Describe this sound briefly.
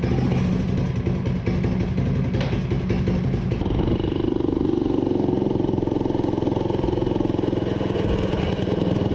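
Turbocharged Predator 212 single-cylinder four-stroke engine on a mini bike running loud under way, with a billet +40-rod bottom end.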